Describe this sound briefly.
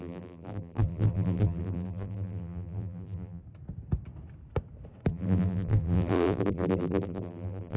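Aerial fireworks display.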